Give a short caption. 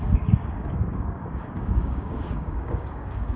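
BMW X3's power window and sunroof motors whirring faintly as they open by remote comfort-open, heard from outside the car over a low steady background rumble, with a few faint clicks.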